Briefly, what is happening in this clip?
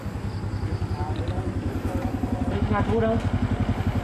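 A small motorcycle engine idling with a fast, even low pulse, growing louder as it draws near.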